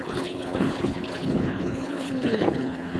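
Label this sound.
bow wave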